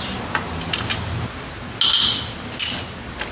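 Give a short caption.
Hand socket ratchet clicking in short runs of rapid clicks, again and again, as the intake manifold bolts are undone one after another.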